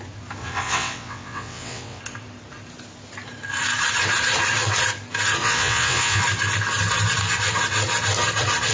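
Stiff-bristled brush scrubbing a printed circuit board around freshly desoldered pads, in rapid back-and-forth strokes. The scrubbing starts about three and a half seconds in, pauses briefly, then runs on until near the end.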